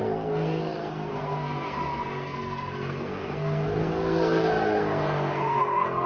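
A car doing donuts: the engine is held at high revs, rising and falling, while the rear tyres squeal and spin in smoke. The squeal comes twice, in the middle and near the end.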